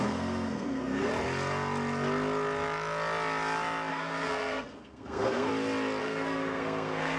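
Formula Offroad hill-climb buggy's engine revving hard under full throttle, pitch rising and falling as the tyres claw up a steep dirt slope. The engine drops off briefly about four and a half seconds in, then revs back up.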